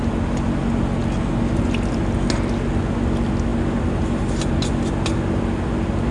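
Marinade poured from a stainless steel bowl onto bass fillets cooking in a hot skillet, over a steady mechanical hum. Metal tongs clink against the bowl and pan once about two and a half seconds in, then three times between about four and a half and five and a half seconds in.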